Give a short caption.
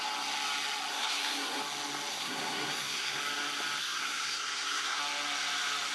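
A pressure washer's 14 HP Kohler gasoline engine runs steadily while the high-pressure water jet hisses against mud-caked excavator tracks.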